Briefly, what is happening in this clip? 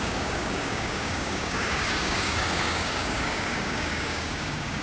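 Tobu 200 series electric train running away along the track.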